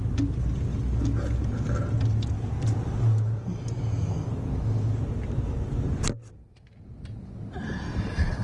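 A steady low mechanical hum with light clicks and clinks of hand tools on metal. It cuts out abruptly about six seconds in and comes back gradually over the next second and a half.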